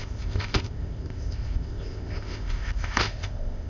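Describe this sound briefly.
Stiff paper pages of a photo desk calendar being handled and turned one by one.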